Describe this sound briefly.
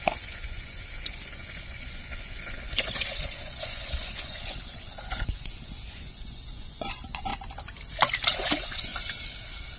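Food sizzling in a hot pan while a spoon stirs, scraping and clinking against the metal.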